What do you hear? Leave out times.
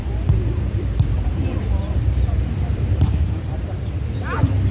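Volleyball being struck by players' hands and forearms during a rally: a series of sharp slaps, about six in all, unevenly spaced.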